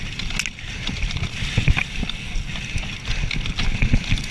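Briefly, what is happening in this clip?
Mountain bike ridden fast over a bumpy forest dirt trail: wind rumbles on the microphone, the tyres rush over the ground, and the bike rattles with frequent sharp knocks and clicks.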